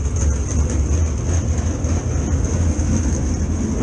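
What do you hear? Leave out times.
Dirt late model race car's V8 engine running at low speed, heard from inside the cockpit: a steady low rumble with a faint steady high whine above it.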